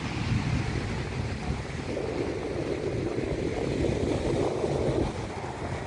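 Ocean surf breaking on a sandy beach, a steady wash of noise with wind buffeting the microphone, a little fuller from about one and a half seconds in to near the end.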